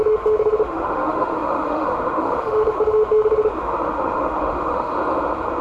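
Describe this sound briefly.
Icom IC-7600 transceiver audio on the 17 m band: steady receiver hiss with a single-pitch Morse code (CW) tone keyed on and off in short groups.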